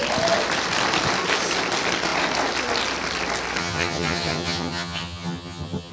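Congregation applauding: faint clapping from many hands that starts abruptly and thins out near the end, with a couple of low thumps.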